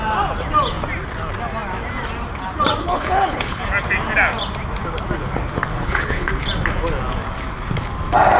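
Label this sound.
voices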